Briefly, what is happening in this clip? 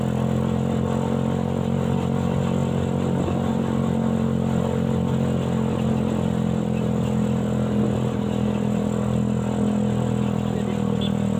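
Suzuki Satria FU 150cc single-cylinder motorcycle engine in a homemade buggy, running at a steady speed while driving.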